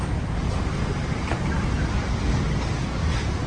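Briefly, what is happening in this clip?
Steady city street traffic noise: a low rumble with a hiss above it, and a few faint clicks.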